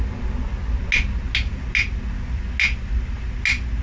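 Two wooden spatulas used as drumsticks struck together, five short sharp clicks: three quick ones, then two more spaced out.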